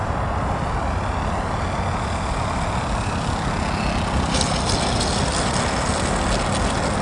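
Radio-controlled model aeroplane running faintly over a steady rush of outdoor noise as it comes in to land on grass. A scratchy crackle joins about four and a half seconds in.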